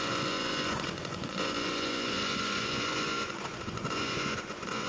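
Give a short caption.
Small child's dirt bike engine running with a high, buzzy note, revving up and down over and over as the bike rides around.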